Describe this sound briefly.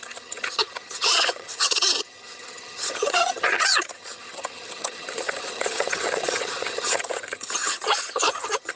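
Fast-forwarded sound of a flexible helping-hands soldering station being assembled: scattered plastic clicks and rattles as segmented arms, clips and a magnifier are pushed onto the base, with a few short squeaks.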